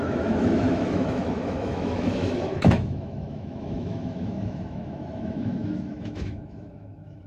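A passenger train passing on the adjacent track, heard from inside a locomotive cab: its wheel and running noise swells, stays loud for a few seconds with a slightly falling tone, then fades away. A sharp knock cuts through about two and a half seconds in, and a fainter double knock comes near the end.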